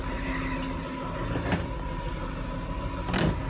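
Steady hum of a body-shop workshop with faint steady tones. Two knocks cut through it, a light one a little before halfway and a louder one near the end.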